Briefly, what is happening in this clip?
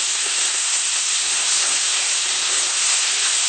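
Chopped bell peppers and onion sizzling in a hot wok, with a metal spatula scraping and clinking against the pan as they are stirred.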